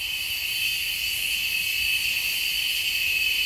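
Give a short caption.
A steady, high-pitched insect chorus, a shrill drone that holds without a break, over a faint low rumble.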